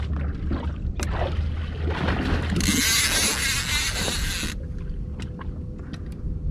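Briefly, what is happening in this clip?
Small boat's outboard motor running low and steady.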